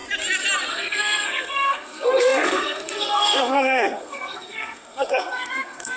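Spectators on the sideline talking and calling out, several voices overlapping, with one voice loudest about halfway through.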